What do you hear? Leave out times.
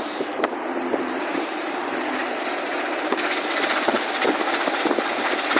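Steady rushing road and wind noise of a car in motion, heard from inside the cabin.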